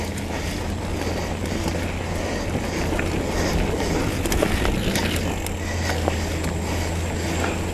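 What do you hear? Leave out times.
2017 Trek Remedy 7 mountain bike ridden along a dirt trail: tyres rolling over the dirt with scattered clicks and rattles from the bike, over a steady low hum.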